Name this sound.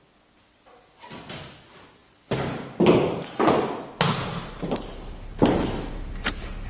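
walking frame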